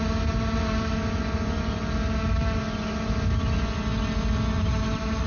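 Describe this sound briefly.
Steady propeller hum of a DJI Mavic Air 2 quadcopter hovering, its pitch wavering slightly, with wind rumbling on the microphone.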